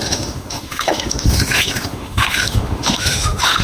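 Shallow muddy water splashing and dripping in irregular scoops as a person bails it out of a flooded field with his bare hands, flinging it aside.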